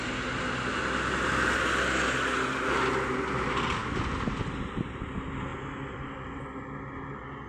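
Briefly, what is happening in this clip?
Heavy diesel trucks passing on a highway.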